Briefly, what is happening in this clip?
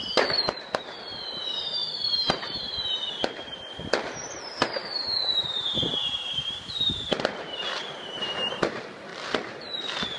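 A fireworks display going off without a break.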